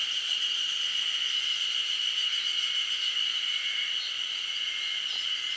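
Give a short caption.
Insects trilling in one steady, unbroken high buzz, with a few short faint calls over it.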